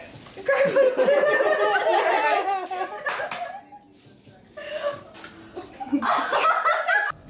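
Several young women laughing and giggling, in two stretches with a quieter lull between them.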